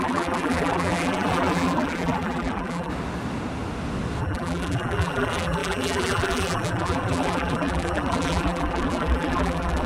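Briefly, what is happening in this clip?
Road traffic passing: about five vehicles in turn swell up and fade away over a steady low rumble.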